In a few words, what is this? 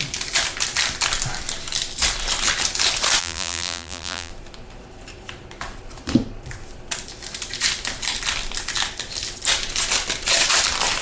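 card pack wrapper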